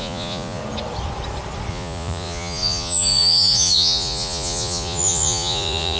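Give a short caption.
Several birds calling, with high chirps, whistles and quick trills coming in bursts.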